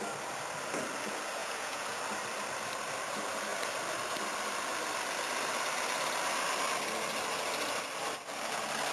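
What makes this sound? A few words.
bus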